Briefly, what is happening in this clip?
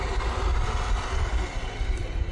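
Electric come-along winch motor running steadily, paying out its wire rope.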